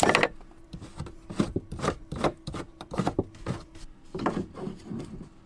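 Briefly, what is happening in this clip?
A plastic water jug being handled in a wooden van cabinet: it is unstrapped, its cap worked, and it is scraped and knocked against the wood. The clatter is made of many clicks and rubs.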